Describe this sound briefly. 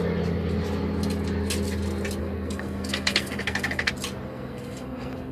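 Swinhoe's striped squirrel scrabbling inside a small wooden nest box while stashing nuts.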